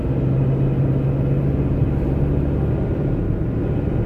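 A moving road vehicle's engine and road rumble heard from inside the cabin, a steady low hum that is strongest in the first two seconds.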